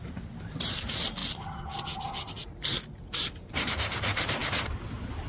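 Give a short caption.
An aerosol spray can hissing in several short bursts, one of them broken into quick rapid puffs.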